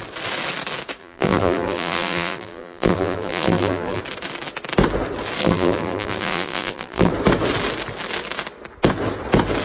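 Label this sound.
bang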